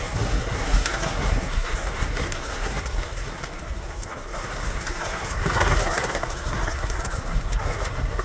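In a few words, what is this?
wind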